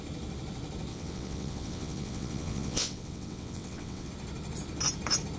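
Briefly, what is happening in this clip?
Copper-tipped billet striking the edge of a raw flint blank, knocking flakes off low platforms: sharp clicks at irregular intervals, about twenty in all, some in quick runs of taps.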